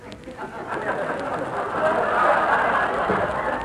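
Studio audience laughing, swelling to a peak about two to three seconds in and then tailing off.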